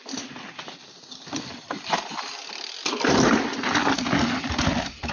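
Gravel bike's rear freehub ratcheting in quick ticks as it coasts, faint at first. A sharp knock comes about three seconds in, followed by rougher rattling as the bike rolls over rock.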